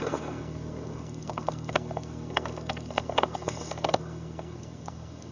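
Spinning reel and rod being worked as a hooked walleye is reeled up: scattered light clicks and taps over a steady low hum.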